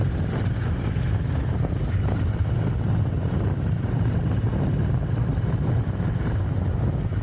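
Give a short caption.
Royal Enfield Continental GT 650's 648 cc parallel-twin engine running steadily while the bike is ridden along, heard from the rider's position. It is a new engine still being run in.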